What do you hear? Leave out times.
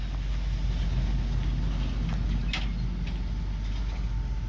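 Ford F800 fire truck's 7.0-litre gasoline V8 idling steadily.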